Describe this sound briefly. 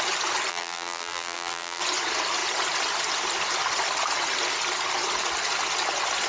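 Small waterfall running steadily over rock ledges among snow and ice, an even splashing and trickling hiss of falling water that does not change.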